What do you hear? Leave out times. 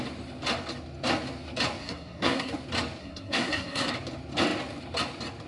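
Hitachi excavator chipping a felled oil palm trunk with a knife attachment on its arm.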